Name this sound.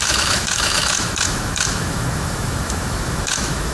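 camera shutter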